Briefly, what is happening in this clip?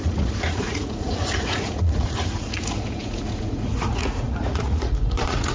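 Gloved hand squishing and mixing minced pork filling in a glass bowl, faint soft squelches and clicks.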